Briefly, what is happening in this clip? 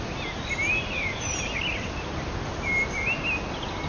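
Mountain stream running over rocks, a steady rush of water that changes with each shot.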